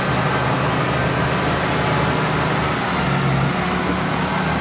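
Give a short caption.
Valtra tractor engines working under load as buck-rake tractors push and roll grass on a silage clamp, the engine note rising and falling as they climb and reverse.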